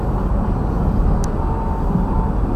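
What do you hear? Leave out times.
Steady low road and engine rumble of a smart fortwo heard from inside its cabin while driving.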